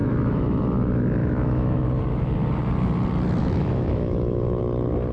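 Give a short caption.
Several small motorcycle engines running and revving as the bikes ride, their pitch rising and falling with the throttle over a steady rumble of engine and wind noise.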